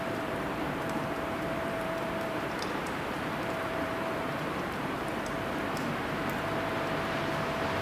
Rue Devant les Grands Moulins, Malmedy, Belgique - Morning ambience
Drone from the air conditionning system, water drops and a few birds.
Tech Note : Sony PCM-D100 internal microphones, wide position.